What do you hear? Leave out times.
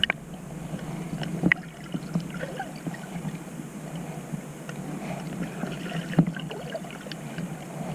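Muffled underwater sound heard through a camera's waterproof housing.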